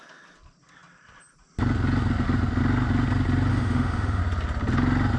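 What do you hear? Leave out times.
Scattered knocks, clicks and rattles from gear being handled.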